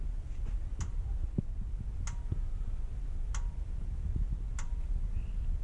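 Evenly spaced sharp ticks, about one every second and a quarter, over a steady low rumble.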